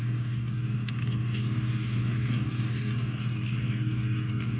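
A steady low hum with a pitched drone, over which come faint light clicks and taps of a plastic model deck plate being handled and turned over.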